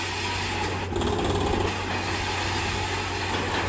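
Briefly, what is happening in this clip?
Borewell drilling rig running: a loud, steady machine din with a constant low hum, broken by a few brief dips.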